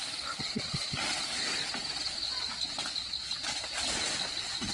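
Tree branches being cut for fodder: irregular sharp chops and cracks, roughly one a second, over a steady high-pitched drone.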